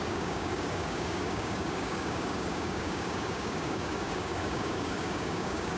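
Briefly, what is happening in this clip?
Steady rushing of river water pouring over a low weir.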